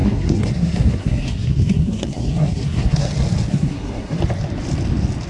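Strong wind buffeting the microphone of a GoPro on a moving bicycle: a heavy, fluttering low rumble throughout, with faint light ticks over it.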